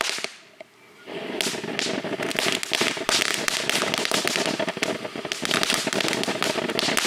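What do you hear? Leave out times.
Pyro Planet Apple Pie Moonshine ground fountain firework crackling: a dense, rapid rattle of crackling stars.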